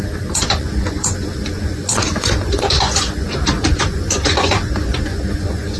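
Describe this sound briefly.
Typing on a computer keyboard.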